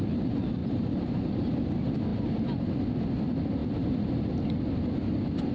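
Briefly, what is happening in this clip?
Steady rumble of a jet airliner in flight, heard from inside the cabin: turbofan engines and airflow running at an even level.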